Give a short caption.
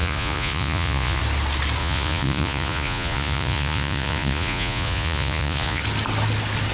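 Water sloshing and trickling.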